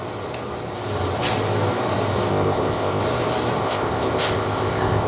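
Steady low hum of room ventilation, with a faint tap about one and a half seconds in and another near the end.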